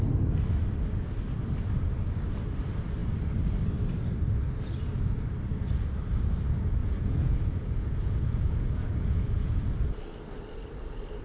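Wind buffeting the handlebar camera's microphone and road rush while a bicycle is ridden along town streets. It drops to a quieter rolling noise about ten seconds in.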